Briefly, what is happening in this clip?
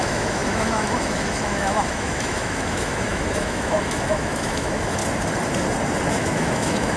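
Surf on a sandy beach.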